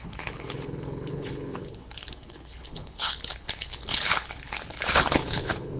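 Foil trading-card pack being torn open and crinkled by hand, with several sharp crackling bursts in the second half. A low buzzing hum sounds about half a second in and again near the end.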